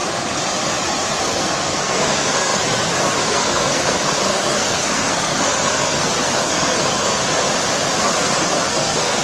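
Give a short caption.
Waterfall and river rapids rushing with a steady, loud roar of water.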